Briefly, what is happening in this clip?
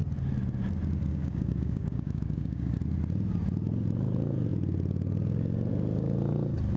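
Harley-Davidson V-Rod Muscle's 1250 cc liquid-cooled V-twin, breathing through Vance & Hines Competition Series slip-on exhausts, running at low speed in traffic with its revs rising and falling gently, heard from a microphone inside the rider's helmet.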